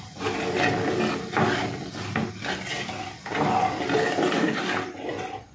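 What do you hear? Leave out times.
A spatula stirring hot milk in an aluminium pressure cooker to dissolve sugar, scraping and sloshing with repeated knocks against the pot.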